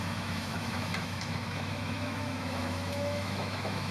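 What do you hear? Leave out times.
Volvo 210 tracked excavator's diesel engine running steadily under load as the machine works into trees, with scattered sharp cracks and snaps of breaking wood.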